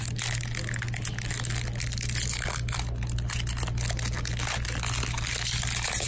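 A trading-card pack's foil wrapper crinkling and crackling as it is torn open and handled, with cards slid out of it. It is loudest about six seconds in.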